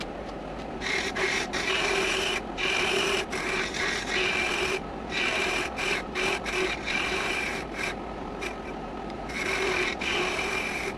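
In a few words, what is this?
wood lathe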